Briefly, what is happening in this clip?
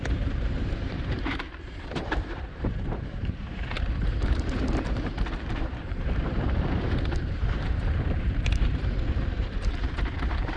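Mountain bike ridden fast over rocky dirt singletrack: wind buffeting the bike-mounted camera's microphone and tyre rumble, broken by frequent sharp rattles and knocks as the wheels hit rocks.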